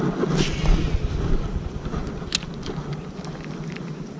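Casting and working a bait with a baitcasting rod and reel, over a steady rush of wind on the microphone. There is a short swish about half a second in and a single sharp click about two and a half seconds in, then a few faint ticks.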